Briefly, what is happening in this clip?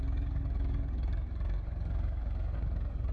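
Turbocharged four-cylinder diesel engine of an Ursus C-360 tractor running steadily under load as it pulls a cultivator across ploughed ground, passing close by.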